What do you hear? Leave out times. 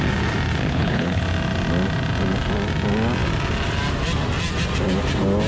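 A pack of dirt bikes and motorcycles running and revving, several engines rising and falling in pitch at once.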